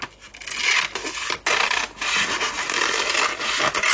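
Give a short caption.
Scissors cutting through a sheet of vellum paper.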